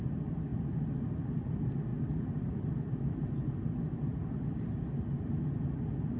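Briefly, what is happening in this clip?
Steady, even cabin drone of an Airbus A330 in flight, a low rumble of engine and airflow noise heard from inside beside the wing, with the engines at climb power after takeoff.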